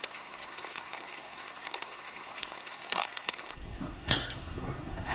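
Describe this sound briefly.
Light clicks and taps of wooden chopsticks against a glass bowl and eggplant slices as pork-and-chive filling is scooped out and pressed into the slits.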